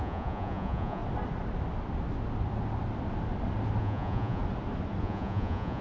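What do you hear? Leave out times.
Steady city street traffic noise: a continuous rumble of passing vehicles.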